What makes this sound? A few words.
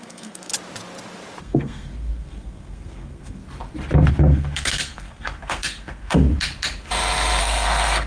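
power drill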